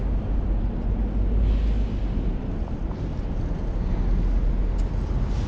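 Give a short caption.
City street traffic noise heard from a moving bicycle, with a steady low rumble underneath.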